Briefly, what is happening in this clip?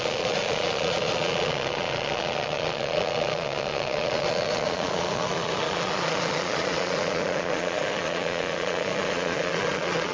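Corn grinding mill running steadily, grinding dried corn kernels into grits with a continuous machine hum.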